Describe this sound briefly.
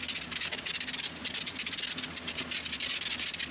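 Garage work noises.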